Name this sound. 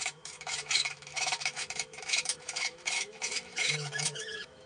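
metal file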